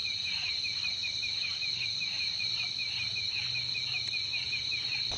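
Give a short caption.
Night insects calling without pause.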